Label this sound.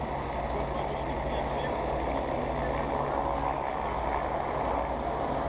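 vehicle engine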